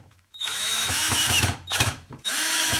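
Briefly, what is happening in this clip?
Cordless drill/driver whirring in several short bursts as it drives screws into the angle grinder's housing, with clicks and knocks of parts being handled in between.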